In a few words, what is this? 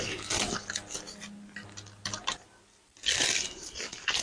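garlic press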